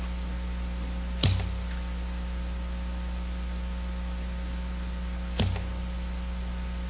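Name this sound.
mains hum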